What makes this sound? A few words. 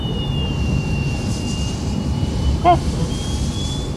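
goose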